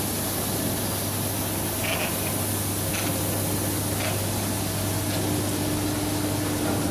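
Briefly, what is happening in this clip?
Maxis fully automatic carpet washing machine running while it washes a carpet: a steady mechanical hum under an even hiss.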